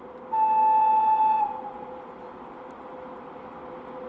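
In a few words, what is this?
train horn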